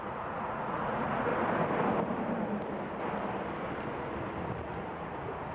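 Rushing outdoor noise of wind on the microphone and traffic, swelling to its loudest about one and a half seconds in, then settling.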